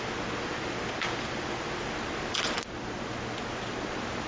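Light clicks and taps from a Chromebook's plastic and metal parts being handled and set in place during disassembly. There is a single click at the start, another a little over a second in, and a quick run of clicks about two and a half seconds in.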